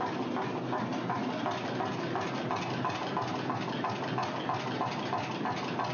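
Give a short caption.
1928 H.S.C.S K35 tractor engine idling steadily, with a fast, even pulse of exhaust beats.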